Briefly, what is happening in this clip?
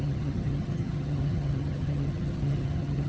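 Cabin noise of a Boeing 777-200 taxiing, heard inside the cabin: a steady low rumble from its Rolls-Royce Trent engines at low thrust and the rolling airframe.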